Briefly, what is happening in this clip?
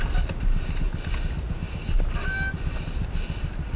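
Dirt bike engine running at low revs as the bike rolls slowly down a rutted sandy trail.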